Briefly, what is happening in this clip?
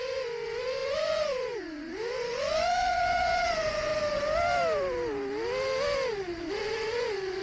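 A 4-inch FPV quadcopter's FPV Cycle 2203 3450kv brushless motors and Gemfan 4052 props whining, heard from a camera mounted on the quad.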